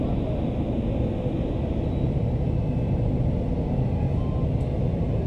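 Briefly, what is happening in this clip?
Steady low rumble and hum of a passenger train.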